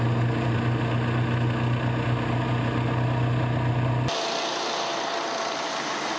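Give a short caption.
Personal hovercraft running steadily at close range, a loud engine and fan sound with a strong low hum.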